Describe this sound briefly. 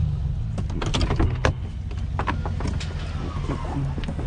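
Pickup truck engine idling as a steady low rumble.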